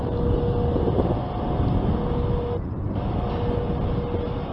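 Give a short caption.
A motor running steadily under wind noise.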